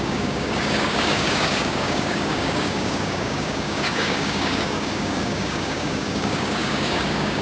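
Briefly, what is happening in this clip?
Water rushing and splashing along the hull of a moving boat.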